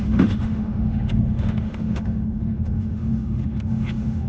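Mercury Pro XS outboard motor idling with a steady low hum, with a few light clicks and knocks on top.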